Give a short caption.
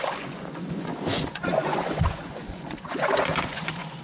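Water splashing and sloshing at the side of a bass boat in several bursts.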